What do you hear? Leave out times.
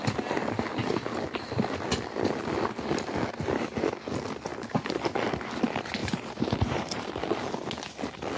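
Horses walking along a leaf-littered dirt trail.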